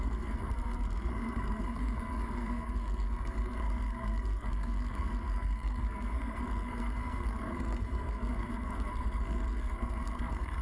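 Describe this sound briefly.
Loud, steady wind rush buffeting the microphone of a handlebar-mounted camera on a fast bicycle descent.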